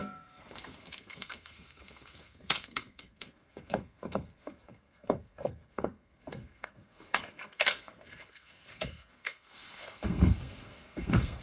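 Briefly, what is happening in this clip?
Clinks and knocks of an aluminium cooking pot and spirit-stove parts being handled and set down.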